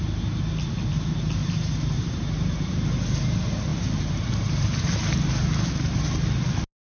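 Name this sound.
engine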